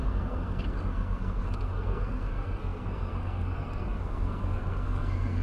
container harbour Köln Niehl, early evening harbour ambience, the scrapyard is quiet, workers have left. distant sounds of the container terminal vis-a-vis
(Sony PCM D50, DPA4060)